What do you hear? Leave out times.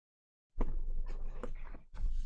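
Cardboard Encased basketball card box being handled and its lid pulled open, with scraping and crackling of card and foil wrap, in several short bursts separated by silent gaps.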